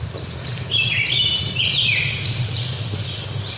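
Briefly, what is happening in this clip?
Small birds singing in repeated chirping phrases.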